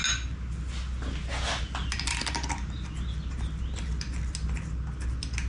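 Steel tools and parts on a Di-Acro bender's table clinking and scraping as they are handled: a few sharp clinks just after the start, scraping around one and a half to two and a half seconds in, and one more click near the end, over a steady low hum.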